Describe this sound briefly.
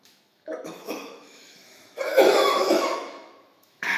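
A man coughing and clearing his throat in several separate fits.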